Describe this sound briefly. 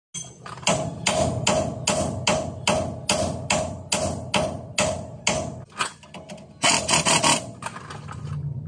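Air impact wrench hammering on a fitting on a truck axle's steering knuckle.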